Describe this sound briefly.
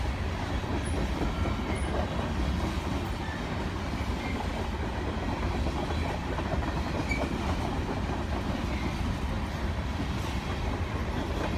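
Freight train's hopper cars rolling past close by: a steady rumble with clattering wheels on the rail joints.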